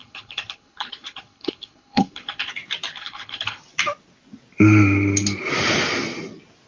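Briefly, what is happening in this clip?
Typing on a computer keyboard: quick runs of keystrokes.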